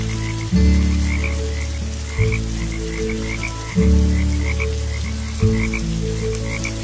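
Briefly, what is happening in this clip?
Frogs calling on a nature soundtrack.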